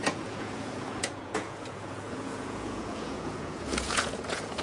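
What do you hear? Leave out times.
A few sharp clicks and light knocks from an HP LaserJet Pro MFP M26nw laser printer being switched on and handled, over a faint steady hum.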